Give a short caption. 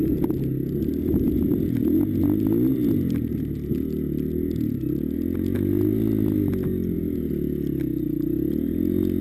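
Honda CRF150F dirt bike's single-cylinder four-stroke engine revving up and down as the bike is ridden through deep snow.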